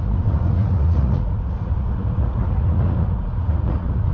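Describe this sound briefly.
Tram running along the track, heard from inside the car at the rear window: a steady low rumble with a few faint clicks.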